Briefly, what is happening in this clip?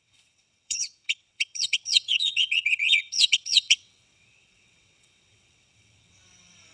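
Male orange-headed thrush (anis merah) singing.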